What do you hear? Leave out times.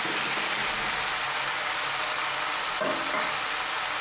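Chunks of angled luffa sizzling in an aluminium wok, stirred and scraped by a metal spatula, with a steady frying hiss and frequent short scrapes against the pan.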